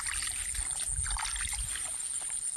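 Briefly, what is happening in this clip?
Sloshing and splashing of a person wading through shallow marsh water and weeds.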